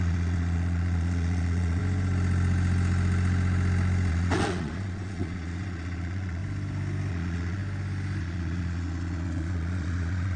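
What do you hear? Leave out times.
A vehicle engine running steadily, its pitch shifting a little a few times.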